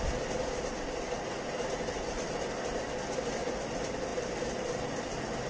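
Steady indoor background hum and hiss with a constant mid-pitched tone, like a running fan or air-conditioner, with no distinct events.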